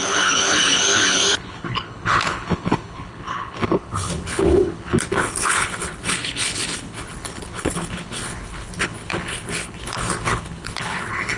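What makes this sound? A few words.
spray can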